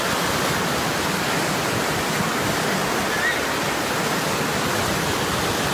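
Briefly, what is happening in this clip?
Oak Creek in flood, high and fast, its churning water rushing steadily over a low creek crossing and around rocks.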